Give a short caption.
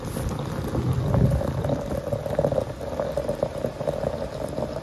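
Hot water running from a samovar's tap into a glass teapot of loose black tea, the pitch of the stream rising steadily as the pot fills.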